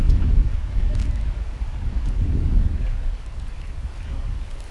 Wawrzyniaka, Gorzów Wielkopolski, Polska - SU42 train passing by
SU42 train after modernization passing by old railway station. The recording comes from a sound walk around the Zawarcie district. Sound captured with ZOOM H1.